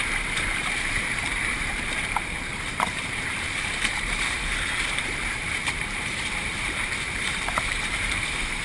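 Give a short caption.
Fast brown river water rushing and splashing around a whitewater kayak as it is paddled, a steady wash with a few faint knocks.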